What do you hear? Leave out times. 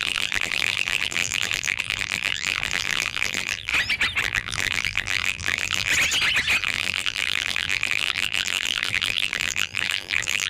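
Lure-call recording of yellow-vented bulbuls (trucuk): a loud, dense, unbroken stream of overlapping chattering calls, played to attract and trap wild bulbuls.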